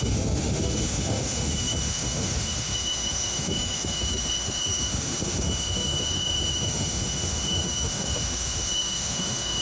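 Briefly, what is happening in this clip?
Steady jet-turbine noise on an airport ramp: a continuous roar with a constant high-pitched whine.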